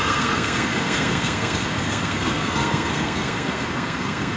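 Regional passenger train rolling away along the track, a steady low rumble of wheels on rails that slowly fades as it recedes.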